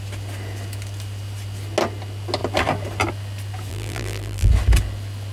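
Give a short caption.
Steady low electrical hum.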